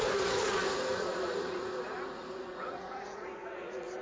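A racing sidecar outfit's 600 cc four-stroke engine passing at full speed. It is loudest in the first second, its note dropping in pitch as it goes by, then fading.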